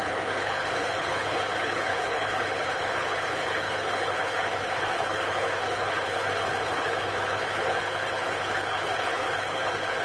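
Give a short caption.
Metal lathe running steadily with a gear whine of several steady tones, its tool taking a light turning cut along the outside of a metal arbour to skim off the mill scale.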